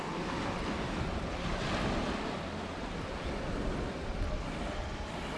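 Small waves washing steadily onto a pebble beach, with light wind.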